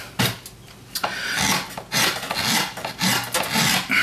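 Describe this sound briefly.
Hand gouge carving a woodcut block.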